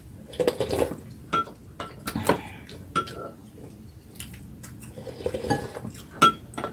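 Metal chopsticks and a spoon clinking lightly against ceramic bowls and plates while eating, several short ringing clinks spaced out over the seconds.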